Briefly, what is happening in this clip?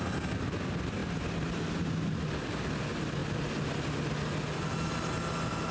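Honda CB1000R's inline-four engine running at road speed, under heavy wind noise.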